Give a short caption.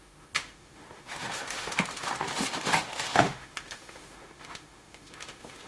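Cardboard box being opened and a plastic-bagged linear actuator lifted out: scattered rustling of cardboard and crinkling of the plastic bag, with a few sharp clicks.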